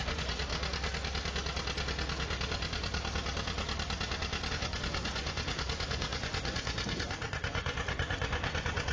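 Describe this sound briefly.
John Deere 820 tractor's engine running hard through a pull, a steady low firing beat throughout, with voices in the background.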